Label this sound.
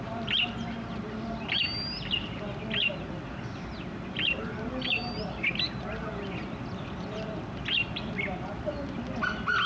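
bulbul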